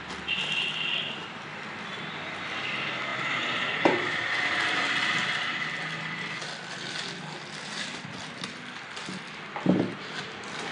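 Clear plastic wrapping crinkling and rustling as an electric iron in its plastic bag is pulled from its cardboard box and handled, with two sharp knocks, one about three and a half seconds in and one near the end.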